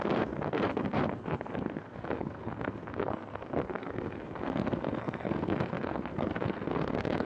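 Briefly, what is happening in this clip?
Wind rushing over a helmet-mounted microphone on a Yamaha XJ 900 Diversion motorcycle riding at road speed, surging and easing in uneven gusts, with the bike's vehicle noise underneath.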